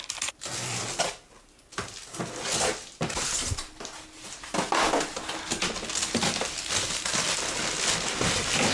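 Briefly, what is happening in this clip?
Crinkling and rustling of packaged baby supplies and fabric being handled, with scattered clicks and knocks.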